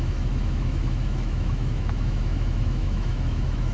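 Dually pickup truck's engine idling, a steady low rumble heard from inside the cab.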